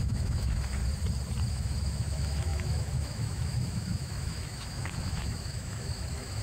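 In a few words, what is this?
wind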